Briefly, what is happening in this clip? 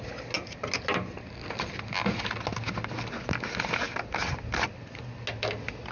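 Light, irregular clicks and taps of a small plastic funnel being handled and fitted into a radiator filler neck, over a faint steady low hum.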